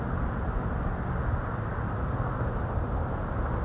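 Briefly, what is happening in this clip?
Wind buffeting the microphone: a steady, uneven low rumble with a hiss of open-air noise.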